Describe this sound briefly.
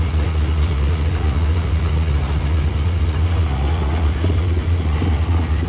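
Big-block Chevy V8 in a lifted mud truck running steadily at low revs.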